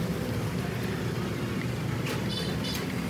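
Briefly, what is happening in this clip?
Steady low mechanical rumble.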